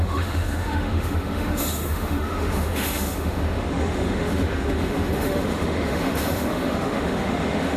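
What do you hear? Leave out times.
Freight locomotive horn sounding the grade-crossing signal, two long blasts, a short one and a final long one, over the steady ringing of a crossing bell. After the last blast the locomotives pass, with engine rumble and wheels clacking over the rails.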